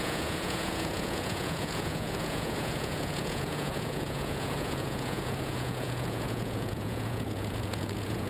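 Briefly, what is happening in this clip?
Onboard sound of a Lotus 61 Formula Ford racing car's engine at speed, its pitch climbing and dropping back as it accelerates and shifts, under a heavy, steady hiss of wind and spray from the wet track.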